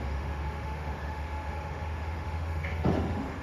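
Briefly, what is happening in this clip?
Vacuum truck running steadily with a constant whine while its Vactor Guzzler debris tank is raised on the hydraulic hoist.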